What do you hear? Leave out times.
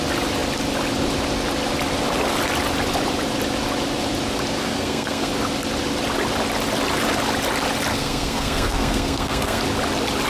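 River water splashing and rushing against the hulls, over a steady low engine hum from the vessels alongside the quay.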